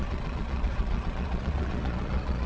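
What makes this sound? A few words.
bus engine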